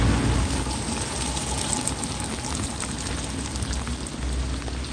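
Rain falling on an open umbrella overhead: a steady hiss of rain with many small drop ticks on the canopy.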